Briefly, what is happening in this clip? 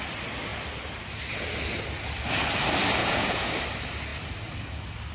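Small waves breaking and washing up a sandy beach.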